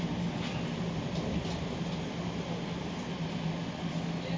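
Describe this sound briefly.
Inside a Montreal Metro MR-63 rubber-tyred subway car: the train's steady low hum and running noise.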